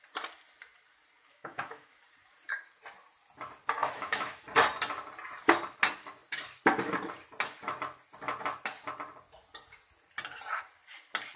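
Steel spoon scraping and knocking against a non-stick pan while stirring chopped onion and tomato frying in oil. The strokes come in a busy run through the middle, with only scattered knocks at the start and end.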